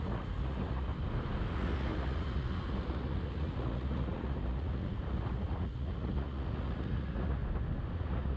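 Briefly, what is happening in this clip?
Steady wind noise buffeting the microphone of a moving motor scooter, with the scooter's running and road noise beneath it.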